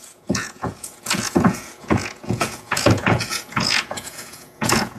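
Hand ratchet and socket on a seized, rusted bolt: irregular ratchet clicks and metal clinks in short back-and-forth strokes as the stuck bolt is worked.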